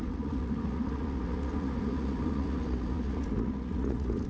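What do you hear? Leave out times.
Wind rushing over a bike-mounted action camera's microphone while riding at race speed in a pack of road cyclists, with road-bike tyres rumbling on cracked concrete: a loud, steady rumble.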